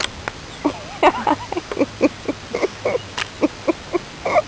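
Giggling: a run of short, squeaky bursts, about four a second, rising and falling in pitch.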